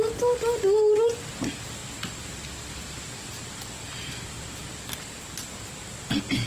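A voice hums briefly for the first second and a half, then faint, scattered clicks and ticks of a utility knife blade cutting into a plastic bottle cap held in the hand.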